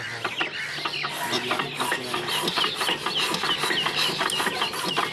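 Single-cylinder stationary diesel pump engine being hand-cranked to start. Its flywheels spin up with mechanical clicking that grows quicker and louder.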